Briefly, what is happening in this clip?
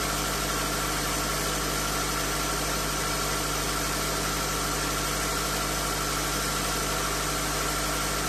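Cummins 70 kVA diesel generator set running steadily at its governed 1500 rpm while carrying load, about 75 amps on each of its three phases.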